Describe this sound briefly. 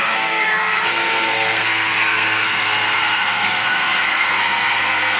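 Corded angle grinder running with an abrasive disc against steel angle iron.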